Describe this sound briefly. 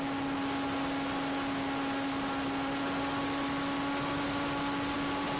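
Electric motor and propeller of a Parkzone F4U Corsair model plane heard from on board in flight: a loud, steady whine over the hiss of rushing air.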